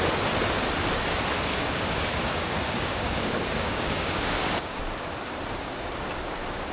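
Fast mountain stream rushing over rocks in white-water rapids, a dense steady roar. About four and a half seconds in it drops a little and sounds less hissy.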